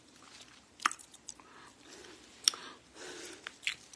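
A person chewing food close to the microphone, faint, with a few sharp mouth clicks.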